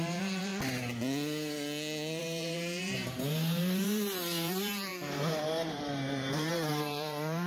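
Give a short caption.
Dirt bike engines revving hard, the pitch climbing and dropping back again and again as the riders accelerate and shift gears.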